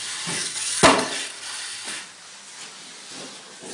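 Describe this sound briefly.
Small electric radio-controlled buggies running on a carpet track, their motors whining, with about six loud, sharp noises as cars come close to the microphone or strike it.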